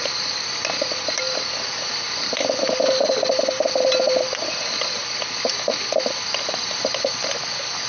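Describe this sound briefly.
Crickets chirping steadily in the background, with a spoon clinking and scraping against a glass mixing bowl as water is stirred into acorn meal to make dough.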